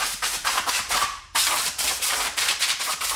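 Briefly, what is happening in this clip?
Compressed-air blow gun blasting shop air against a plastic intake filter screen and its housing to blow the dust out, the hiss coming in rapid uneven spurts.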